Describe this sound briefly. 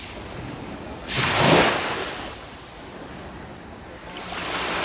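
Small sea waves breaking and washing over a pebble beach.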